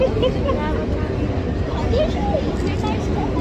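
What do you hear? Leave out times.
Police vehicle siren sounding close by over crowd noise.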